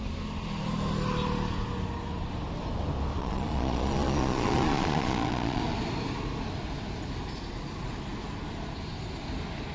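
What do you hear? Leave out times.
Road traffic on a busy city road, with a Delhi Transport Corporation city bus passing close alongside.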